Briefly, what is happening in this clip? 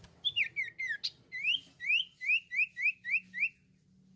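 Common iora singing: three long, steady whistles, each ending in a quick downward slur, alternating with rapid runs of short rising notes.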